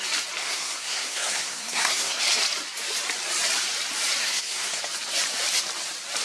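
A macaque eating a ripe mango at close range: wet chewing and slurping, a steady stream of small crackles and smacks.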